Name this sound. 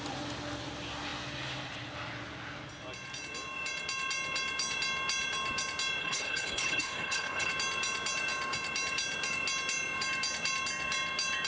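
train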